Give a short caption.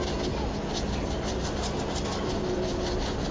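Black pepper being dispensed over a bowl of tuna salad.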